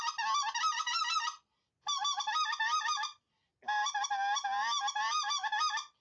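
Redbone polycarbonate goose call with a Delrin sound insert, blown by mouth in fast strings of goose-like notes. It plays three runs with short breaks between them: the first stops a little under one and a half seconds in, a short one follows, and a longer one ends near the close.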